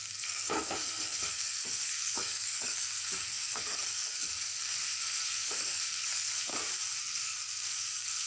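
Minced meat (keema) sizzling in a non-stick frying pan as it is stirred with a spatula, a steady hiss broken by irregular scrapes and taps of the spatula on the pan about once a second.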